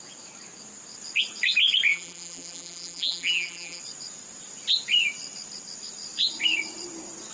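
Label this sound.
bulbul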